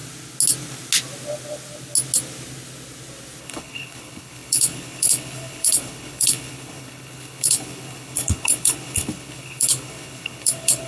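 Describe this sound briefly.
Computer mouse and keyboard clicking irregularly, single clicks and quick clusters, over a faint steady low hum.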